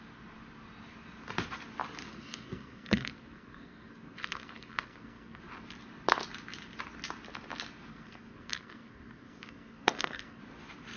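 Light taps, scratches and rustles, about a dozen at irregular intervals starting about a second in, as a Thai cat bats and claws at a toy mouse on a string on a wooden floor.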